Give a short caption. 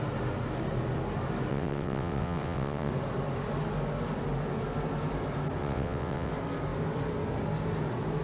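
A field of B-modified dirt track race cars at speed, their V8 engines blending into one loud, steady drone whose pitch rises and falls as the cars lap the oval.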